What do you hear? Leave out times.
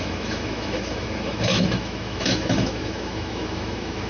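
Dishes and utensils knocking and clinking as they are handled in a kitchen sink.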